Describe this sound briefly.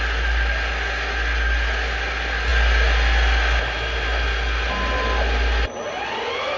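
PM-727M CNC milling machine running, its spindle whining steadily as it cuts a metal block under mist coolant spray.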